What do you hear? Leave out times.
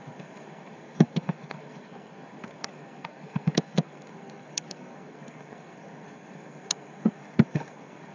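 Typing on a computer keyboard: irregular keystrokes in short runs with pauses between them, over a steady faint hiss.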